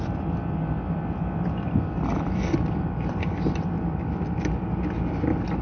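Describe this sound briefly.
A person biting into and chewing a burger close to the microphone, with small wet clicks and crinkles from the paper wrapper, over a steady low hum.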